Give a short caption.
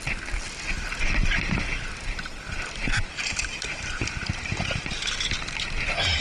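Handling noise on a bass boat with water sloshing.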